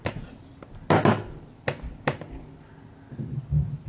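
Handling noise from a dry-erase marker and a small whiteboard: a series of sharp clicks and light taps, the two loudest close together about a second in. Near the end comes the fainter sound of the marker drawing strokes on the board.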